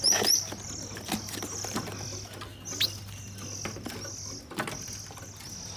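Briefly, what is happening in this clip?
Nestling songbirds cheeping with short, high, repeated calls, over many light taps and rustles as the chicks are handled.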